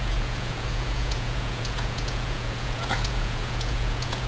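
Computer mouse and keyboard clicking faintly and irregularly, about ten clicks, as a logo is dragged and scaled with Shift held, over a steady low hum and hiss from the recording.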